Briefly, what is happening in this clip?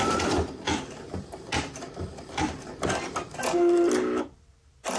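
Brother SE1900 embroidery machine stitching at speed, a rapid even run of needle strokes with a steady whine, stitching the towel in place on the topper.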